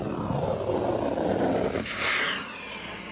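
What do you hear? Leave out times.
Hot water extraction machine's vacuum running through a stair tool drawn over carpeted stair treads, a rushing, hissing suction that swells with each stroke of the tool, several times over.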